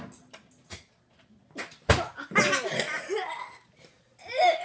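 Boys laughing and reacting with short non-word vocal sounds, with one sharp thump about two seconds in and a drawn-out groaning voice near the end.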